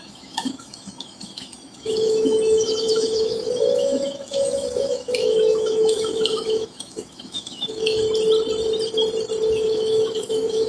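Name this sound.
birds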